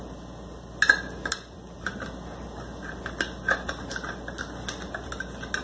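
P-38 can opener being rocked along the rim of a can, each cutting stroke a sharp metallic click. There are two louder clicks about half a second in, then a run of lighter clicks at about three a second.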